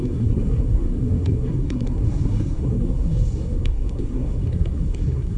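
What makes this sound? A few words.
trolling motor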